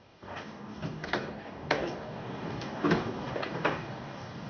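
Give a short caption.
Toyota Landcruiser 200 Series rear door card being fitted back onto the door: several sharp knocks and clicks of the panel against the door.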